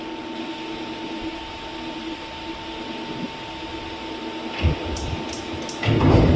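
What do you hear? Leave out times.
CNC metal spinning machine standing by with a steady hum and a constant tone.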